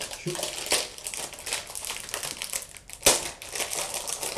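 Plastic packaging crinkling and crackling as a trading-card deck box is unwrapped and opened, with one sharp snap about three seconds in.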